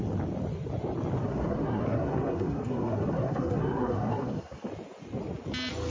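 Wind buffeting the microphone of a moving vehicle: a loud, steady rumble and rush, with engine and road noise mixed in, that dips briefly about five seconds in.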